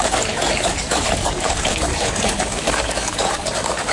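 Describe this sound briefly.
Outdoor crowd noise: faint scattered voices mixed with a dense run of small clicks and scuffs, with a low rumble underneath.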